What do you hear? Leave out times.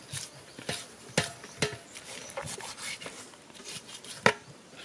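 Knife cutting and chopping a raw lamb carcass on a metal tray: irregular sharp knocks of the blade against bone and the tray.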